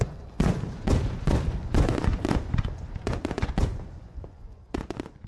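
Fireworks going off: a quick run of sharp bangs, each followed by a short rumble, thinning out and growing fainter, with a few last quieter cracks near the end.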